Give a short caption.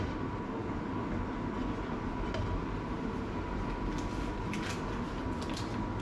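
Kitchen cooking sounds at a stovetop griddle: a steady low hum with a faint held tone, and scattered sharp clicks and clinks of utensils and cookware.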